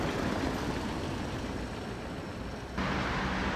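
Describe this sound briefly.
Steady city traffic noise from passing cars on a busy street.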